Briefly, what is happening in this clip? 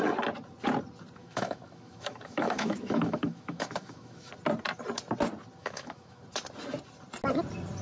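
Pipe clamps being loosened and lifted off a glued-up wooden tabletop: an irregular string of metal clanks, scrapes and wooden knocks as the clamps and wooden blocks are handled against the planks and the bench.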